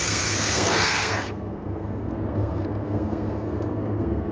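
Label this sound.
compressed air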